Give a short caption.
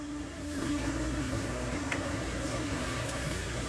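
A steady machine hum holding one constant low tone, with a few faint light clicks from parts being handled.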